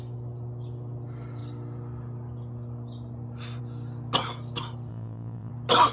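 A man clears his throat and coughs, a short burst about four seconds in and a louder one near the end, over a steady low hum.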